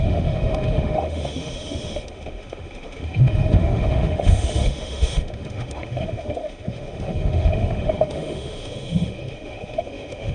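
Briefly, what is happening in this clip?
Underwater sound picked up by an action camera in its waterproof housing: a steady low churning of water moving past the housing.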